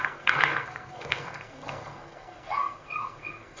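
Diced watermelon rind tipped from a plastic bowl into an aluminium cooking pot: a rush of pieces landing in the pot at the start, then lighter knocks and rustling as the last pieces are pushed in by hand.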